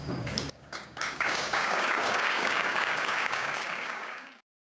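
Audience applauding, starting about a second in and cutting off abruptly near the end.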